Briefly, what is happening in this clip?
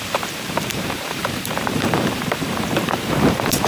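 Small stick campfire catching.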